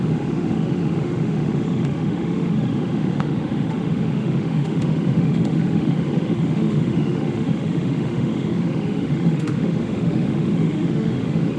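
Steady cabin roar inside a Boeing 737-700 on approach with flaps extended: the CFM56-7B engines and the airflow over the fuselage heard through the cabin wall, a deep even rumble with a faint steady hum above it.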